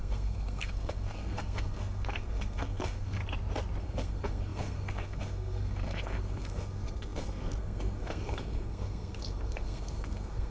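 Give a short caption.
A person chewing and smacking their lips on mouthfuls of rice and squid adobo, making many small irregular clicks in quick succession, while her fingers press and gather rice. A low steady hum runs underneath.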